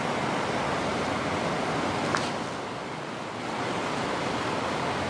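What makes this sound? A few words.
noise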